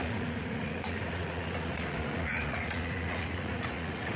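Hand tools (a shovel and a digging bar or pick) striking and scraping into broken concrete and gravel at a curb edge, with a sharp hit about once a second, over the steady hum of an engine idling.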